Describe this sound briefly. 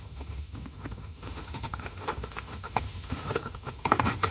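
Scattered clicks and rustles of a dash cam's power cord being worked by hand under plastic door-sill trim, over a steady high-pitched insect drone.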